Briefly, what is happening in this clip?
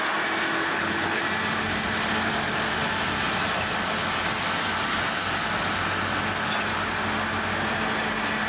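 Large crawler excavators, a Komatsu PC450 and a CAT 330C, running steadily while working gravel, their diesel engines and hydraulics giving a continuous mechanical noise with several steady tones in it.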